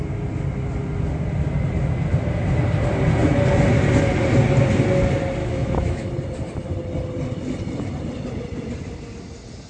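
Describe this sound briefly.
Mugunghwa passenger train hauled by a Korail electric locomotive moving along a station platform.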